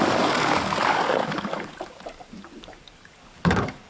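MotorGuide trolling motor's propeller churning and splashing in shallow creek water, running at the surface and throwing spray. The churning is loud for about two seconds, then dies away, leaving small ticks. A brief, loud burst comes near the end.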